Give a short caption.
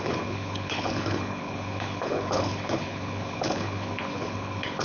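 Wooden spoon stirring yogurt sauce with dumplings in a pot: soft wet swishes with irregular light clicks of the spoon against the pot, over a steady low hum.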